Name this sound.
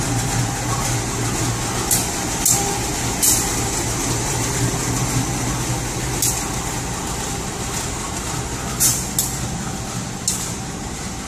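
diesel locomotive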